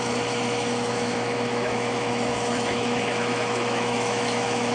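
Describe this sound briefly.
Steady machinery hum with a constant mid-pitched tone and a noisy background, unchanging throughout.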